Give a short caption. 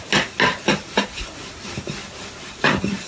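Wooden rolling pin rolling out a ball of wheat dough on a wooden worktop.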